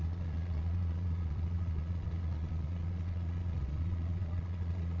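A tour boat's engine running steadily, heard on board while the boat is under way: an even, low hum.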